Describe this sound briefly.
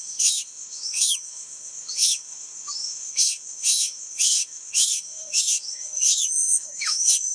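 Nestlings begging.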